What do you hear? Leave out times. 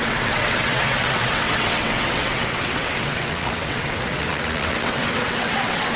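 Steady low engine hum under a loud, even wash of street and traffic noise.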